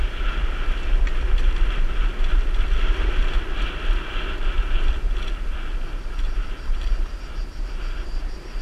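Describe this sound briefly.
Wind buffeting the microphone of a camera on a mountain bike riding down a dirt track: a heavy, fluctuating low rumble with a steady hiss above it.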